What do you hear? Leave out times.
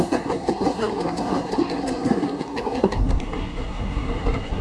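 Narrow-gauge steam locomotive running, heard from the footplate.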